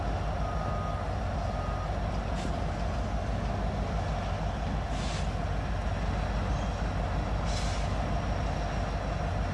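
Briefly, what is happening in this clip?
Diesel locomotive horn on an approaching Norfolk Southern freight train sounding a multi-note chord: the tail of one blast.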